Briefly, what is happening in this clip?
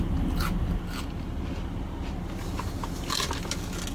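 Scattered soft rustles and clicks of plastic food wrapping and packaging being handled.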